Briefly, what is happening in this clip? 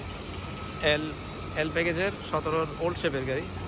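Intermittent voices talking, in short phrases, over a steady low background rumble.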